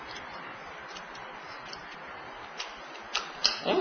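A person eating a forkful of raw courgette noodles: faint chewing with a few soft mouth clicks, then a cluster of lip smacks and mouth clicks near the end, ending in one sharp click.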